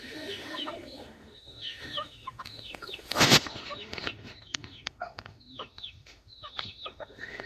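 Aseel chickens clucking as they peck at grain, with many short, high chirps that fall in pitch. A brief loud burst of noise about three seconds in.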